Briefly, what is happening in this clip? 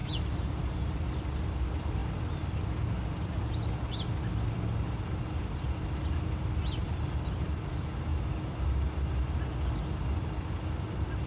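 Birds giving many short, very high, thin calls through much of the stretch, with a few lower single chirps, over a low steady background rumble.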